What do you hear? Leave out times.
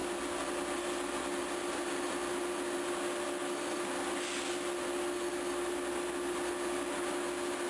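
Passenger coaches rolling slowly over station tracks and points, their wheels squealing with steady high tones over the rumble.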